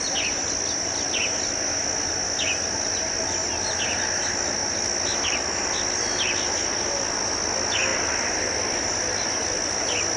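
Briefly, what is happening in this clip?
A steady, high-pitched drone of insects.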